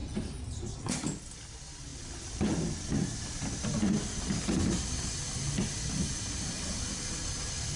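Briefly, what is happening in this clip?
Pneumatic piston liquid filling machine dosing soap into plastic bottles in quick shots.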